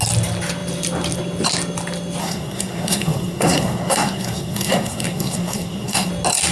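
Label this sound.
mixing bowl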